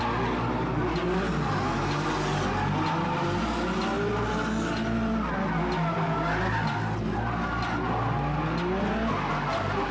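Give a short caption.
Drift cars' engines revving up and down with tyres skidding and squealing, loud and continuous.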